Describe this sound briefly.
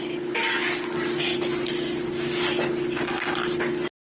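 Hands pressing, gathering and patting soft cookie dough on a cutting board: bursts of rustling and soft pats, with a few light clicks, over a steady low hum.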